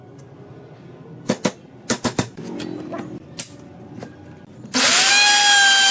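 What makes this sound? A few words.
power tool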